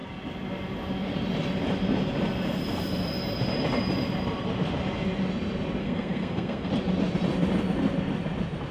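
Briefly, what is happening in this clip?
Cars of a mixed freight train, boxcars and gondolas, rolling past close by: a steady rumble and clatter of steel wheels on rail.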